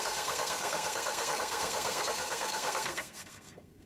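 An old Jeep's engine being cranked over by its starter motor, with a fast even pulsing, until the cranking stops about three seconds in without the engine running on.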